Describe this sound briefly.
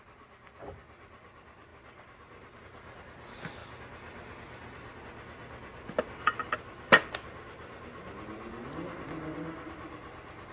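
Hammer striking the 6.0 Powerstroke's oil cooler in its metal housing to knock it free of the O-rings that hold it in tight.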